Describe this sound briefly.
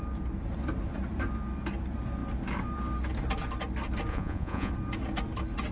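Excavator heard from inside its cab while travelling on steel tracks over gravel: the diesel engine runs steadily under load, the travel alarm beeps over and over, and the tracks clank and crunch.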